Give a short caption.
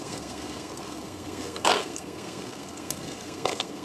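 Thick tomato-onion curry gravy cooking on a low flame in a kadai, with a faint steady sizzle.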